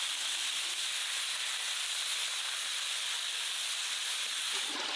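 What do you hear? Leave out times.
Carp steaks sizzling in hot oil in a wok, a steady hiss.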